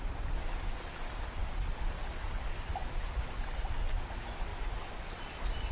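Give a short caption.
Flowing river water with wind buffeting the microphone, giving a low, uneven rumble under the rush of the water.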